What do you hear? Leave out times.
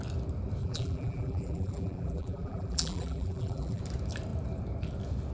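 Roti prata being torn apart by hand on a paper wrapper and chewed.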